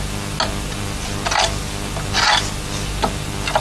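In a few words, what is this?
spanner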